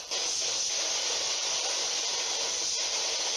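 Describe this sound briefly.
Spirit box static: a steady radio-sweep hiss from a ghost-box device.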